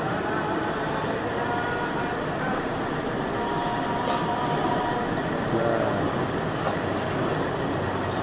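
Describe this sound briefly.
Steady rumbling background din with faint, indistinct voices in it.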